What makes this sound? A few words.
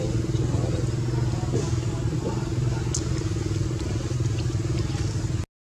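engine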